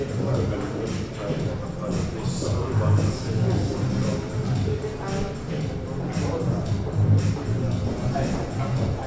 Hamburg-Altstadt, Hamburg, Tyskland - Lobby of Sofitel
Sofitel had a very special mood, when i was waiting in the lobby, so i thought why not share it.
6 March, 20:00